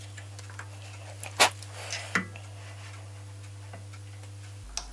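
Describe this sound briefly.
Scattered light clicks and knocks of metal parts and tools being handled on a drill-press table as an indexer is shifted and clamped down with locking pliers, over a steady low hum.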